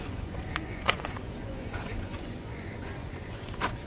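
Footsteps on a rocky path of jagged limestone: a few sharp clicks of shoes striking and scuffing loose stones, over a low steady rumble.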